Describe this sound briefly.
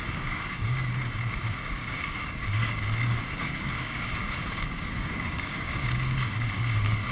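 Steady rush of wind and skis sliding over packed snow, picked up by a chest-mounted GoPro HD Hero camera during a fast downhill ski run.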